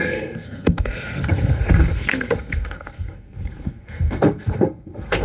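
Handling noise of a phone being moved and set down: several knocks and rustles, with a sharp knock about half a second in.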